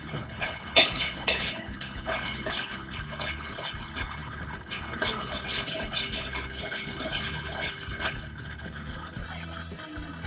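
A wooden stick stirring melted wax in a stainless steel pouring pitcher, tapping and scraping against the metal sides in quick irregular clinks. The sharpest tap comes about a second in, and the stirring stops a little after eight seconds.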